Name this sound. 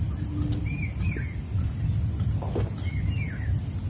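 cow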